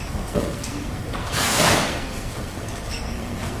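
A brief rustling swish about one and a half seconds in, with faint short high beeps near the start and again near the end.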